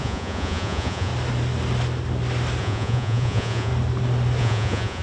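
Boat running at sea: a steady low engine hum under the rush of water and wind buffeting the microphone, which swells and eases several times.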